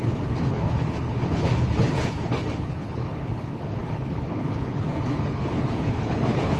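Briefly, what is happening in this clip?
Uday Express passenger train running over a steel truss river bridge, heard from on board.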